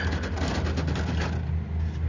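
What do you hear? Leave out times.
A steady low mechanical hum.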